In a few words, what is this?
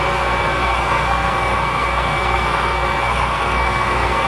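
lathe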